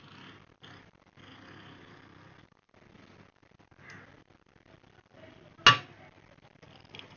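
Steel scissors snipping through a rubber balloon, with a short sharp snip about four seconds in, then one loud sharp snap about six seconds in.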